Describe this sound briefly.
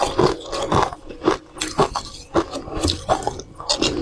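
Coloured ice cubes being crunched and chewed close to the microphone.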